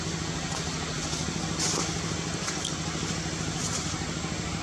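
A steady low mechanical hum like an idling engine, with a few short, sharp high chirps about two seconds in and again a little later.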